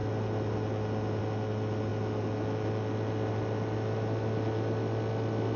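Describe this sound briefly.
Motor vehicle cruising at about 80 km/h: a steady whine from its running gear that creeps slightly higher in pitch as it speeds up, over a constant low hum and road noise.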